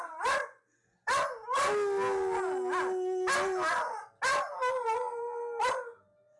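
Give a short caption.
Dachshund howling: a long run of drawn-out howls mixed with short barks, each call starting sharply.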